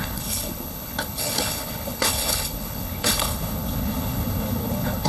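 Sticks of firewood being chopped with a blade: five sharp chops, unevenly spaced, the loudest two a little past the middle.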